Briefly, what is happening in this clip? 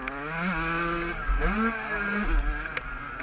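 Motocross dirt bike engine, heard from on board, revving up and dropping back again and again as it is ridden hard around the track, over a steady wind rumble on the microphone, with a few sharp knocks from the bumps.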